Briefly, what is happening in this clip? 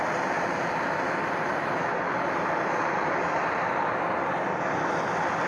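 Propane torch burning with a steady rushing hiss, its flame held on a steel reloading die to heat it and loosen a brass case stuck inside.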